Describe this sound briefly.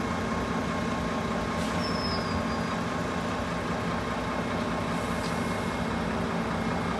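Road vehicles idling while they wait at a closed level crossing: a steady engine hum with a faint regular pulsing under it.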